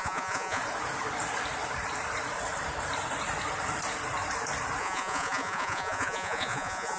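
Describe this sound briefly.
Steady heavy rain falling on a wet concrete yard, an even hiss with a few faint ticks of drops or small ice pellets.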